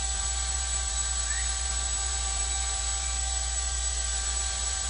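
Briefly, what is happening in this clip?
Steady low electrical hum with an even hiss and a few faint steady high tones, unchanging throughout; no other sound stands out.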